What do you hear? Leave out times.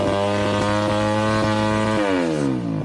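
Four-stroke motorcycle engine revving through a Norifumi GTX-PRO titanium carbon racing exhaust.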